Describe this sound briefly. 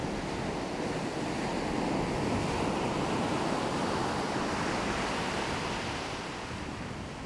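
Ocean surf on a sandy beach: waves breaking and washing up the shore one after another.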